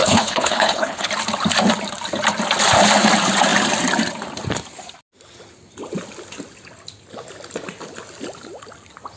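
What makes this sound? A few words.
water splashing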